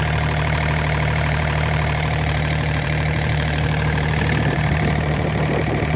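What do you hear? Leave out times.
Komatsu PC35MR-2 mini excavator's diesel engine idling steadily.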